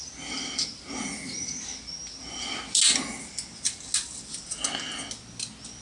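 Small clicks and faint scraping of a thin metal pick prying at a mobile phone's metal frame and circuit board, freeing a glued part. The sharpest click comes about three seconds in, with a few lighter ticks after it.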